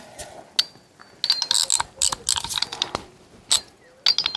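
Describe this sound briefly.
Metal tools and parts clinking and tapping.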